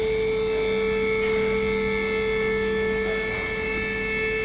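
Hydraulic power unit of a Molnar Laser 2.2 CP two-post car stacker running as it moves the loaded platform: a steady electric-motor and pump whine, with a lower hum joining about a second in.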